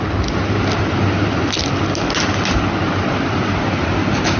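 A few short crinkles and clicks of a plastic-wrapped comb pack being handled and set down, over a steady background hum.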